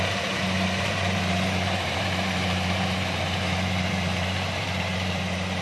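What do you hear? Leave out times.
Kubota DC-70 rice combine harvester's diesel engine running steadily under load while cutting rice, a constant low hum.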